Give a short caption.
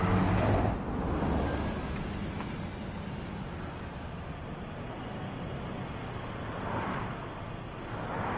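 Steady road noise inside a moving car at night.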